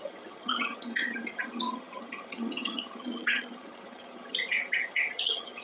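A hand stirring a runny mixture of blended oranges and olive oil in a bowl, making faint, irregular wet squishing and dripping sounds.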